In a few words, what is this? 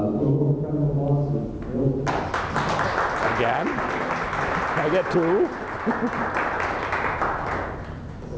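applause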